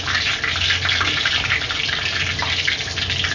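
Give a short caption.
Chicken leg quarters deep-frying in oil in a stainless steel wok: a steady crackling sizzle full of small pops, with a faint low hum underneath.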